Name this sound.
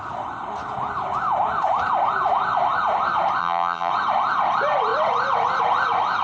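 siren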